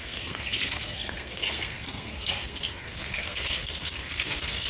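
Bundle of dry sesame stalks rustling and crackling as it is handled and carried, with many small irregular clicks.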